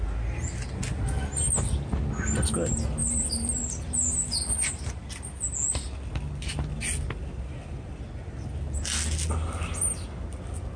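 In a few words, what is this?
birds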